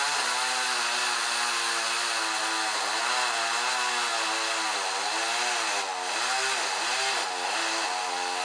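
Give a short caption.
Two-stroke chainsaw cutting into a tree trunk.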